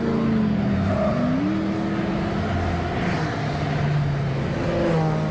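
Motor vehicles running, their engine tones stepping up and down in pitch over steady road noise.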